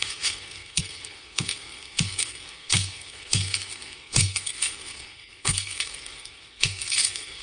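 Hatchet chopping into a dry, dead fallen log: about eight sharp strikes with a short ring, roughly one every two-thirds of a second, with a longer gap about four and a half seconds in. Dry leaves rustle underfoot between strikes.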